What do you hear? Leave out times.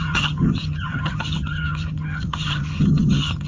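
Newborn French bulldog puppies nursing: wet suckling clicks and smacks.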